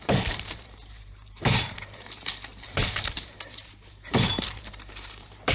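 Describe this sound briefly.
Axe blows chopping into a large tree trunk.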